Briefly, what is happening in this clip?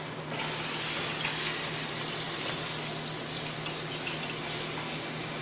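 Whole chicken searing in smoking-hot olive oil in the bottom of a pressure cooker pot: a loud, steady sizzle.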